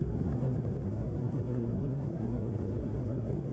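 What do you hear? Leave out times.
Rotax 582 two-stroke twin engine and pusher propeller of a Pegasus Quantum flexwing microlight running steadily in flight, mixed with wind rushing over the microphone.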